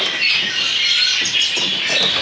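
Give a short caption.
Many small birds chirping steadily in the background, with a few light clicks from hands working spade connectors onto an automotive fuse and relay panel.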